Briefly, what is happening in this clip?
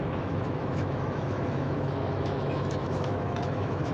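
Steady low hum of diesel train engines at a station platform, with scattered clicks and knocks.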